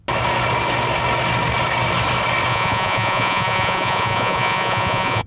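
Ryobi benchtop belt sander running with a hardened steel batarang held against the moving belt: a loud, steady grinding whir. It starts abruptly just after the start and cuts off abruptly near the end.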